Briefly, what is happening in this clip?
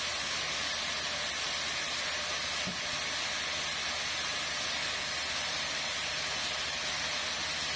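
Large band sawmill running steadily as its blade saws lengthwise through a trembesi (rain tree) log, a continuous machine whir with cutting noise.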